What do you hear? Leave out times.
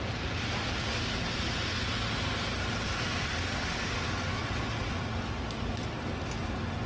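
City street ambience in snowfall: a steady low traffic hum.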